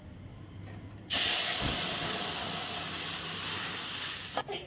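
Loud sizzle from a metal kadai of hot oil tempered with cumin seeds, bay leaves and dried red chillies as the contents of a pot are tipped in. It starts suddenly about a second in, fades slowly and cuts off shortly before the end.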